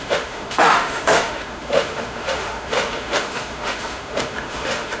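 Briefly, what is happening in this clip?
Raw cucumber crunching and being chewed close to a microphone.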